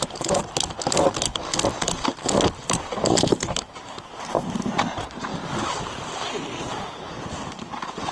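Nylon strap webbing being pulled and cinched tight around a log: a run of quick rasping clicks, about three or four a second, for roughly three seconds, then a louder scrape, then softer handling of strap and log.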